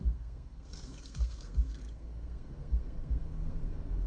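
Carbonated energy drink fizzing and sloshing in an opened aluminium can being handled, with a burst of high fizzing hiss about a second in and a few soft low thumps.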